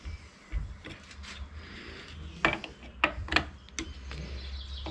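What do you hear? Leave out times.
Metal clicks and clinks of hand tools and parts being handled while a tractor starter motor is taken apart.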